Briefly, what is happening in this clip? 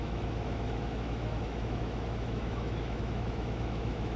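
Steady low drone of an idling fire engine's diesel engine.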